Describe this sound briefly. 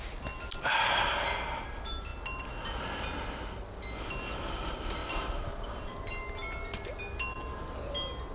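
Wind chimes tinkling: scattered single notes at different pitches.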